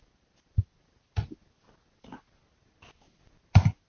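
A few faint, scattered clicks of a computer mouse and keyboard, with a quicker, louder pair near the end.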